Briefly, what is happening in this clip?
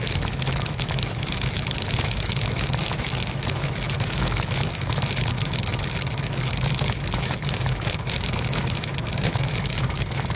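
Road bike rattling over cobblestones, heard from a handlebar-mounted camera: a continuous dense clatter over a steady low rumble.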